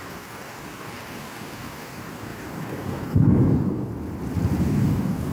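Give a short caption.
Heavy rain falling steadily.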